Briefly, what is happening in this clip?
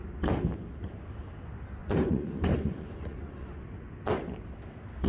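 A 16-shot, 2-inch consumer fireworks cake (Brocade Crown) firing.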